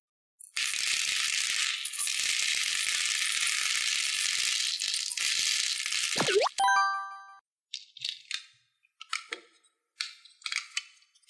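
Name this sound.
candy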